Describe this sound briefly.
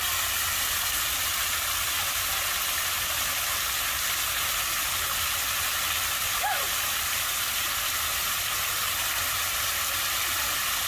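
Steady outdoor street ambience: a constant hum of passing traffic.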